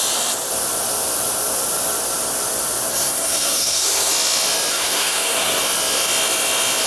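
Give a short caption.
Fine-grit wet/dry sandpaper rubbing by hand on the steel lever cap of a Stanley No. 5 plane, in quiet, irregular strokes, is heard first.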